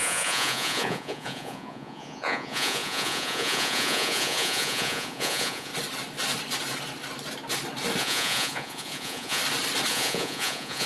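Rustling plastic bag and shifting rice grains as a packet is worked into a plastic rice container, with small knocks throughout and one sharp clack about two seconds in.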